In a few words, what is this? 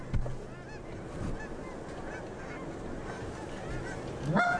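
goose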